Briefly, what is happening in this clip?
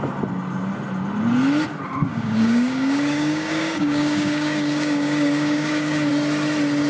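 Toyota Chaser JZX100 drift car's engine heard from inside the cabin while drifting.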